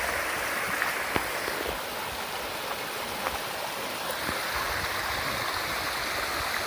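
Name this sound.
stream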